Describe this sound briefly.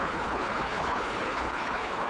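Yard switcher slowly shunting a rake of 115-series electric train cars: a steady running noise of the train moving over the rails.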